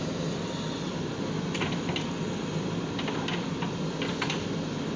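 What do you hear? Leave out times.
Backhoe loader's diesel engine running steadily under load while the bucket digs, with occasional sharp clanks.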